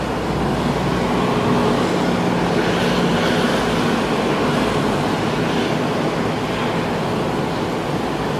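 Strong storm wind rushing steadily through trees, with rain, as one even, unbroken noise.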